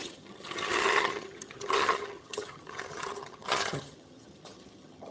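Peanuts being scattered by a hand in a disposable plastic glove onto papaya salad in a glass dish: a few short bursts of rustling, then a single sharp knock about three and a half seconds in. A faint steady hum sits underneath.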